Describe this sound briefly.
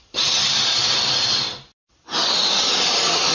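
Latex balloons being inflated by mouth: two long, hard, breathy blows.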